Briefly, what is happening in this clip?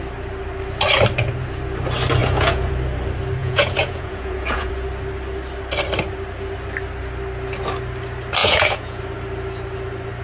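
Loose bundles of enamelled copper winding wire dropped one by one into a plastic scale bowl: a series of rustling, clattering impacts, about eight in all.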